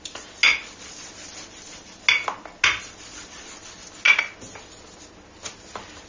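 Rolling out pizza dough on a granite countertop: about half a dozen sharp, irregular knocks and clicks as the rolling pin and hands work the dough against the stone.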